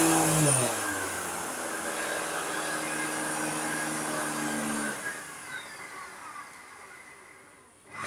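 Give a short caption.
LG 1800W canister vacuum cleaner's motor running with a droning, engine-like hum.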